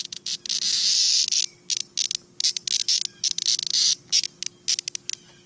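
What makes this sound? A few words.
cicada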